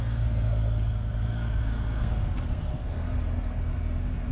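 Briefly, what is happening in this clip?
BMW R1250GS Adventure's boxer-twin engine running under way.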